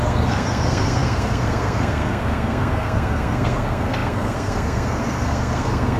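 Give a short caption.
Steady low engine drone from distant harbour and rail machinery, with small birds chirping in short bursts several times over it.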